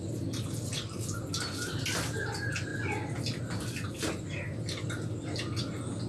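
Eating sounds of two people eating rice with their fingers from steel plates: soft, wet clicks and smacks from mixing and chewing, coming many times.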